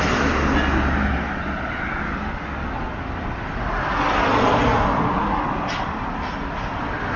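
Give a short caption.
Road traffic going by: motor vehicles pass one after another with a low engine rumble and swells of tyre noise.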